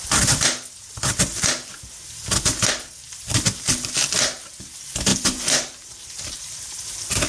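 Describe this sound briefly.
Chef's knife slicing through a cabbage wedge and striking a glass cutting board.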